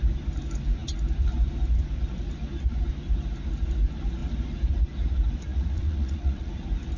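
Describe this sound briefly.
Cabin noise inside a Boeing 737-900 taxiing on the ground: a steady low rumble from its CFM56-7B engines at idle and the wheels rolling over the taxiway.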